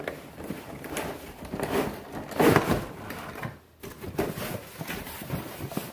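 Unboxing noise: a cardboard sous vide cooker box sliding open and rustling, with the cooker's black plastic packaging tray scraping and knocking on the counter. The loudest scrape comes just under two and a half seconds in.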